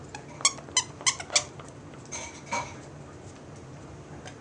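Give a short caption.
Puppy chewing a squeaky plush toy.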